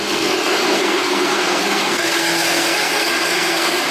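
A handheld electric power tool running steadily, a constant whirring hum over a hiss.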